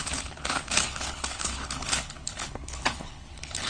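Small scissors snipping through a crinkly plastic snack packet, with a few sharp snips among the packet's crackling as it is cut and handled.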